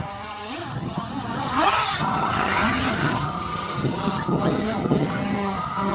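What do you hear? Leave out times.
Radio-controlled model cars' motors revving as they drive over snow, the pitch rising and falling again and again.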